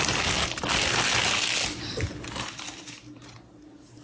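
A thin clear plastic bag crinkling as it is crumpled and handled. The crinkling is dense for about the first two seconds, then thins to a few faint crackles.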